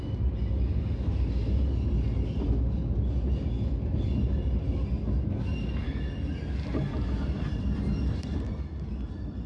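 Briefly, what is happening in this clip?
Railway brake van wheels running over the track, a loud steady rumble with a few clicks over the rail joints.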